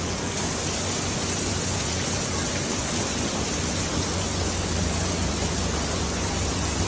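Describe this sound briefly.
Heavy rain falling, a steady even hiss.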